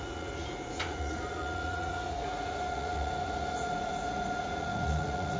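Cooling fans of a Y&H 1000 W grid-tie solar inverter running with a steady whine over a low hum, growing a little louder after a second or so, with one light click about half a second in. The freshly replaced fan is running normally.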